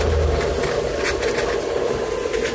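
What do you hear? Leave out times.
Swimming-pool pump running with a steady hum, while a thin jet of water sprays from the sand filter's air-relief valve, hissing with irregular spits.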